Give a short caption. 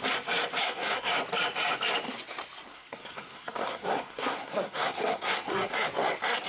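Hand saw cutting through bamboo with quick, even back-and-forth strokes, in several bouts separated by short pauses.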